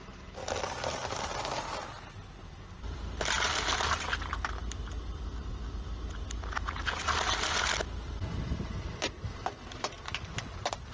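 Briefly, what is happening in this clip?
Car tyre rolling over and crushing hard plastic toys and a computer keyboard: repeated sharp cracks, snaps and crackling of breaking plastic, with gritty scraping on asphalt.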